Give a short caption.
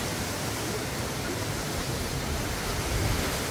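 Sea surf breaking against columnar basalt rocks: a continuous rushing wash with a few louder surges, and wind rumbling on the microphone.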